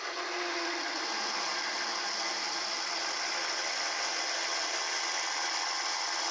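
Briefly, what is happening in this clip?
Metal lathe spinning a cast aluminium billet while a 20 mm twist drill bores straight into it without a pilot hole: a steady cutting noise.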